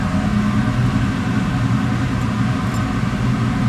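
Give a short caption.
Bacon strips sizzling and crackling on a flat-top griddle over a steady low mechanical hum.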